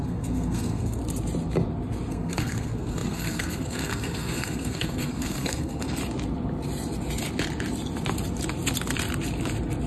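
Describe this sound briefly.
Hands crushing and crumbling dusty dyed gym chalk reforms: a continuous dry crunching and rustling of powder, with scattered sharp cracks as lumps break apart.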